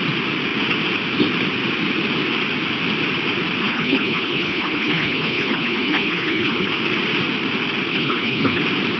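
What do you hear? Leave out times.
Steady rushing and gurgling of flowing stream water, even throughout. A few brief, sharper sounds stand out over it.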